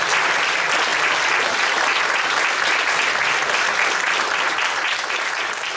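Audience applauding: dense, steady clapping from a seated crowd that begins to die away near the end.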